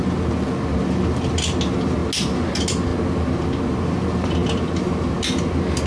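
Channel-lock pliers squeezing the plastic cap of a TE Romex splice connector down, pressing the unstripped wires onto its insulation-cutting forks: several short sharp clicks spread out, the loudest a little under two and a half seconds in.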